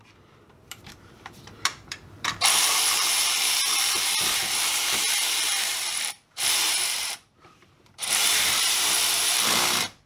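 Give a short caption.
Cordless drill with a socket spinning bolts into a rear differential housing, in several long steady runs with pauses between.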